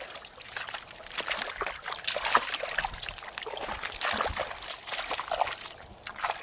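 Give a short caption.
Hands digging and groping through waterlogged mud and shallow puddles: irregular wet squelches, sucking sounds and splashes with water trickling.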